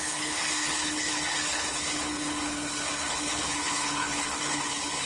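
Several GE diesel-electric freight locomotives, a Dash 9 among them, passing close by under power: a steady loud engine drone with a held tone and a pulsing lower hum.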